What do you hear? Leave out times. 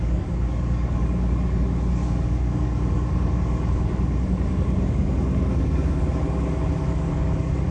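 Car driving.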